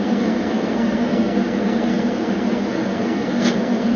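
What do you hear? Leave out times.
Steady electrical hum of a TIG welding machine standing by, its arc not yet struck.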